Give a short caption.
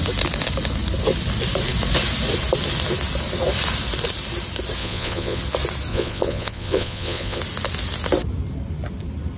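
Food frying in hot oil, sizzling with many small crackles.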